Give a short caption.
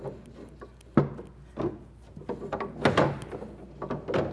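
Foosball game in play: the rods slide and spin in the table's bearings, and the plastic men knock the hard ball about. Many sharp knocks come at irregular intervals.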